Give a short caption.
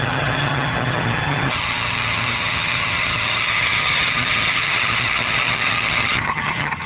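Geiger HPD20 electric motor and propeller of an ANT-E trike spinning up.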